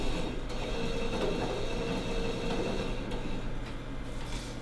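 Small electric fibre-spreading device running with a steady mechanical whir as it spreads short wool snippets over a glass slide, over a constant low electrical hum; the whir changes about three seconds in.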